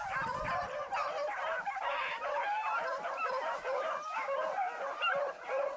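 A pack of rabbit-hunting hounds baying on a hot trail, many dogs calling at once in overlapping, rising and falling voices as they run the rabbit's scent.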